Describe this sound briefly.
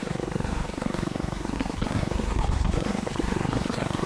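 Steady low hum with scattered clicks and pops from an old film soundtrack.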